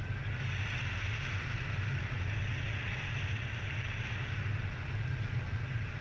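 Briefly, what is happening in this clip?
Wind rushing past the camera microphone in paraglider flight.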